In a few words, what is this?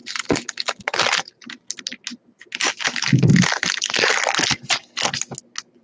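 foil wrapper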